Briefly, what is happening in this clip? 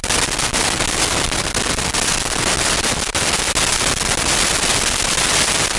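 Hurricane-force wind blowing hard across the microphone, over heavy surf breaking and storm-surge water washing across a road. It is a steady loud rush broken by rapid crackling thumps of wind buffeting.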